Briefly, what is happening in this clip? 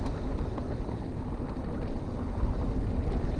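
Mountain bike rolling along a dirt trail, with wind rumbling on a GoPro's microphone. The tyre and drivetrain noise runs steadily, with a few sharp knocks from the bike over bumps.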